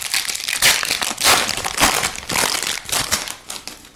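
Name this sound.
card pack wrapper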